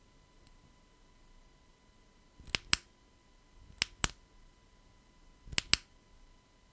Sound effects > Objects / House appliances
Flashlight Switch (On/Off)
Sounds of the switch on a Maglite being turned on and off Recorded with a cheap USB microphone, so there's noise and interference in the background
button, click, clicking, flashlight, press, switch